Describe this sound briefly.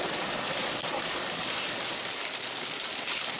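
Steady hiss of rain on a Jeep's windshield and body, heard from inside the cab while it rolls along a wet gravel road, with a few sharp ticks.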